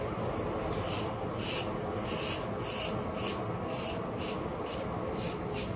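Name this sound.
straight razor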